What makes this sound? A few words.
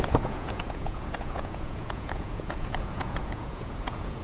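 room ambience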